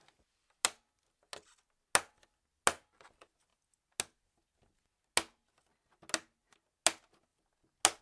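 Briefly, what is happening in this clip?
Plastic LEGO frame pieces being pressed and snapped onto the studs along the edge of a LEGO Art mosaic.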